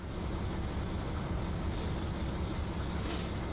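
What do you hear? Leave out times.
Steady low rumble of a KiHa 40 diesel railcar's engine, heard from aboard.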